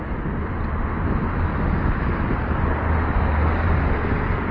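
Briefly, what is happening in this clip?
Steady wind rush over a moving cyclist's camera microphone, mixed with the low rumble of cars driving past in the adjacent traffic lane.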